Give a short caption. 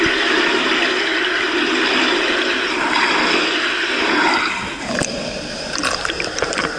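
Pool water heard through a submerged action camera's microphone.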